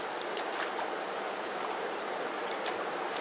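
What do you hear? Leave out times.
Steady rush of water spilling over a river weir, growing gradually louder as it comes nearer.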